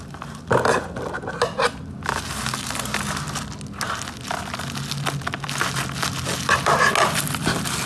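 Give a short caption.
Packaging of a 1:64 scale diecast model car being handled and opened by hand: crinkling and rustling of the wrapping, with scattered sharp clicks and taps.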